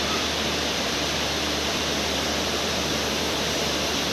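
Steady, loud rushing noise with a low hum from an Indian Railways express train slowly pulling out of the station.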